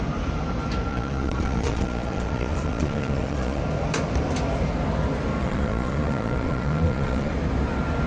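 City street ambience heard from high above: a steady low hum of traffic, with a faint steady whine and a few sharp clicks, the loudest a little under two seconds in and another around four seconds.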